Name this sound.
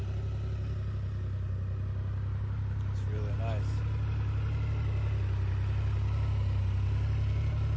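motorcycle engine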